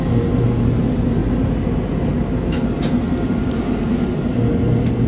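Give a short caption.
Steady hum of a Sapsan (Siemens Velaro RUS) high-speed electric train heard inside the driver's cab as it rolls slowly out of the depot.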